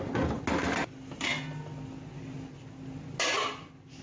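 Metal lid of a large cooking pot, used on the stove as an oven, being lifted off after baking. A few sharp metallic clanks in the first second and a half, then a short scrape about three and a half seconds in.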